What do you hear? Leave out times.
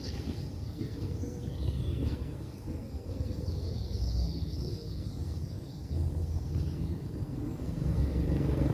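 Outdoor ambience: birds chirping over a low rumble.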